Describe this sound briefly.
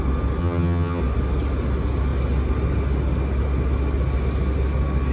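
Steady low hum with a faint even hiss of background noise, unchanging and without any distinct events.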